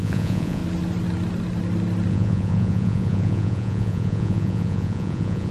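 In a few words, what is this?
motor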